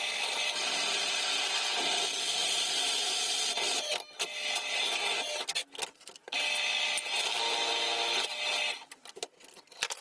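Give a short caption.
Drill press boring a hole through a hatchet head's steel eye into the cast aluminium handle inside it.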